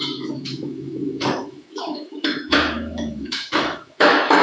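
Irregular sharp clicks and taps of a small hand tool worked against the edge of a wooden screen door, with two louder snaps near the end.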